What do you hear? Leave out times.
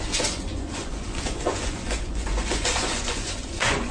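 Plastic bubble wrap on a parcel crinkling and crackling as it is handled and slit open with a utility knife.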